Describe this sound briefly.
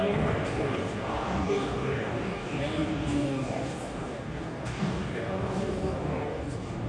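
Indistinct voices of several people talking, blurred together and echoing in a large rotunda.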